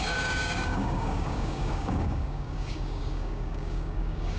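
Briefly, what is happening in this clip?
Toei 5300 series subway train pulling away and accelerating. Its Mitsubishi GTO inverter whines, rising in pitch over a rumble of wheels and motors.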